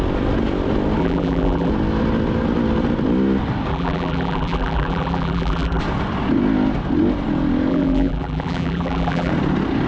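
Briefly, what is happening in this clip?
Enduro motorcycle engine heard from on the bike, revving up and dropping back again and again as the throttle is opened and shut, over a steady rushing noise.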